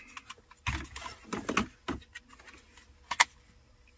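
Plastic centre-console trim clicking and rattling as a piece is worked loose by hand, with a sharper click about three seconds in.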